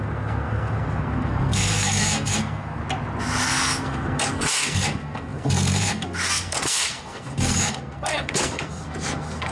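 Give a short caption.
1916 Galloway single-cylinder stationary gas engine.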